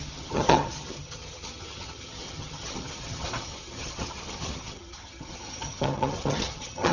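Australian Shepherd puppies scuffling and playing on a wood floor, with scattered sharp knocks and bumps: the loudest comes about half a second in, and several more come near the end.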